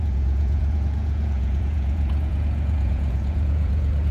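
1986 Fleetwood Southwind motorhome's engine idling steadily just after start-up, running with a strong low, unchanging note.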